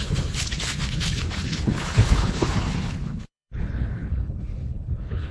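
Wind buffeting a handheld camera's microphone outdoors: a steady low rumble under a rustling hiss. It drops out for a moment about three and a half seconds in, then goes on somewhat quieter.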